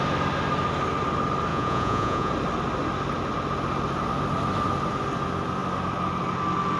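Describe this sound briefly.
Ghazi farm tractor's diesel engine running steadily under load, driving a wheat thresher through its PTO shaft, with the thresher's steady high whine over the engine.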